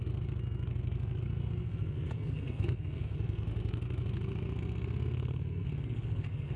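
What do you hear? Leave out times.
1991 Harley-Davidson Electra Glide's 1340 cc Evolution V-twin, exhausting through an aftermarket fish-tail silencer, running under way.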